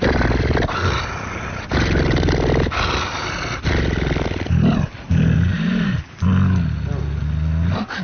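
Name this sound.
growl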